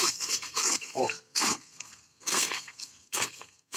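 Hoe (enxada) blade scraping over the soil, cutting weeds at the surface with the blade kept on the ground: about six short scraping strokes, one roughly every second.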